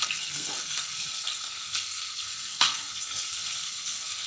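Masala-coated fish pieces sizzling steadily in hot oil in a pan, nearly done frying. A single sharp click comes a little past the middle, with a few fainter ticks around it.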